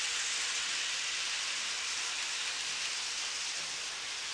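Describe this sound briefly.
Model freight train running on a layout loop: a steady high hiss of wheels and motor on the track.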